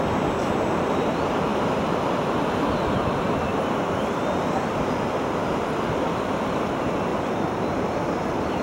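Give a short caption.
Steady rush of breaking ocean surf.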